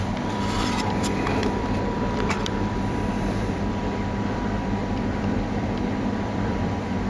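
Steady mechanical hum and hiss with a thin, steady high tone, and a few light clicks in the first three seconds.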